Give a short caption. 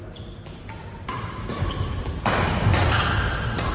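Badminton rackets striking a shuttlecock during a doubles rally.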